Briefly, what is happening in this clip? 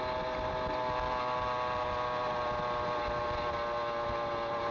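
Caloi Mobylette moped's small two-stroke engine running steadily under way, its pitch drifting slowly up and down with road speed.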